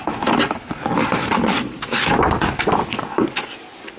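Page of a picture book being turned by hand: faint paper rustling with a few light taps and rubs.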